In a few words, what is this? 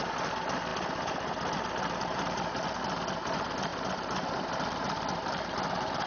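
motorcycle engine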